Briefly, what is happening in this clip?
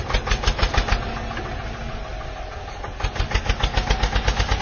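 Engine sound laid over toy vehicles.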